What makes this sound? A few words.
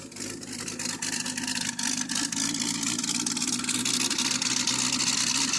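car engine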